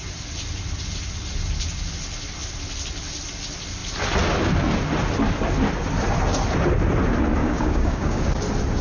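Steady rain falling. About four seconds in, thunder cracks suddenly and then rolls on in a long low rumble over the rain.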